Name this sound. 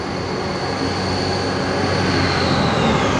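diesel railcar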